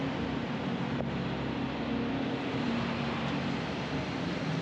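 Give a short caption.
Steady engine drone over a constant noisy rumble, with a low hum that holds its pitch.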